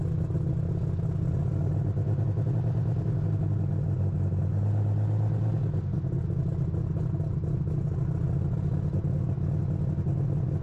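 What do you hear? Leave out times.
A John Deere superstock pulling tractor's diesel engine running steadily at idle, ready for a pull.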